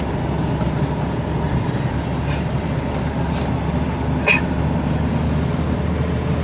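Steady low drone of engine and road noise inside a moving car's cabin, with one short sharp click a little past halfway.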